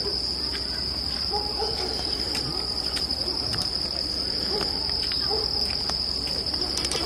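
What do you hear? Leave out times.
Steady high-pitched insect chorus, one unbroken buzzing tone, with a few faint scuffs and rustles.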